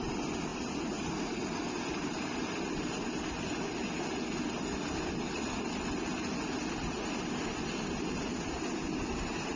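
Water of a small canal rushing and churning over rocks into white water, a steady, even rush with no breaks.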